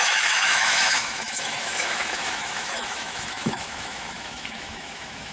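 Chicken breast frying in hot coconut and vegetable oil in a tall saucepan: a hissing sizzle, loudest for the first second as the meat goes in, then settling and fading to a quieter sizzle.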